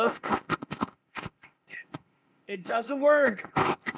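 Men's voices and laughter over a video-call connection. The sound comes in choppy snatches with short dropouts and a gap of near silence about two seconds in.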